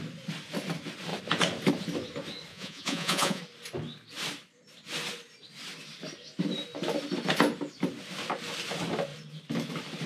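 A black plastic bin bag and the litter packaging inside it rustling and crinkling in irregular crackles as a litter-picker grabber rummages through it and pulls items out.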